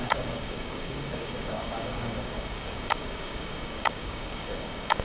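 Computer mouse button clicking: four single sharp clicks spread a second or more apart, faint against quiet room tone.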